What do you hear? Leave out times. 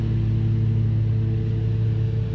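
A motor running steadily.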